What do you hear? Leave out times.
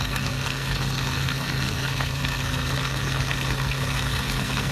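Chicken gizzards frying in hot oil in a pan: a steady sizzle with fine crackling, over a low steady hum.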